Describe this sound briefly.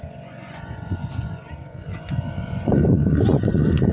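Wind buffeting a phone microphone outdoors.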